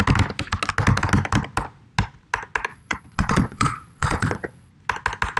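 Typing on a computer keyboard: quick runs of keystrokes broken by short pauses, with one louder keystroke about four seconds in.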